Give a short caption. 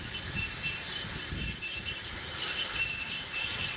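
7.25-inch gauge Clishay beam-engine live steam locomotive running past with a loaded ride car.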